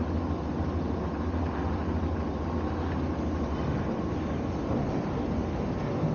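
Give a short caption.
Steady low mechanical hum filling an enclosed station hall, unchanging throughout.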